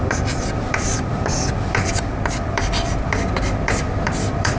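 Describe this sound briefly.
Chalk writing on a chalkboard.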